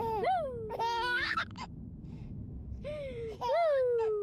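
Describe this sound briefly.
A five-month-old baby laughing hard in bursts of rapid, high squealing giggles.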